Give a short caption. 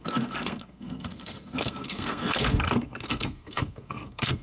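Smith Corona Corsair Deluxe typewriter mechanism being worked by hand: irregular metal clicks, clacks and rattles of its parts.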